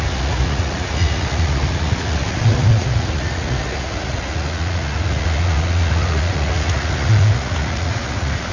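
Steady low rumble with a rushing hiss over it, from a passenger boat's engine passing close by on the fast, flood-swollen river. The rumble swells briefly twice.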